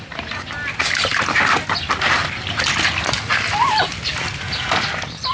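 Chickens clucking, with rustling and scattered clicks throughout and one sharp click near the middle.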